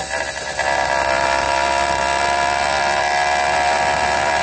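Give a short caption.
80cc Wildcat PK80 two-stroke bicycle engine running under way.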